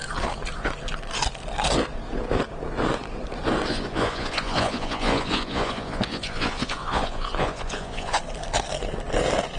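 Ice chips coated in powdered milk being bitten and chewed close to a clip-on microphone: a dense, continuous run of crisp crunches, several a second.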